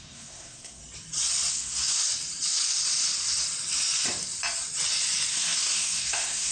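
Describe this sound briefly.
Yakitori skewers of meat and green onion sizzling in a flat frying pan over a gas burner.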